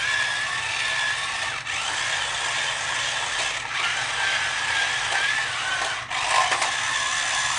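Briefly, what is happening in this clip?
Sharper Image X-Treme Vortex RC stunt vehicle driving on a tile floor: the steady high whir of its small electric wheel motors and plastic gears, broken now and then by short clacks and knocks as it tumbles and hits the baseboard.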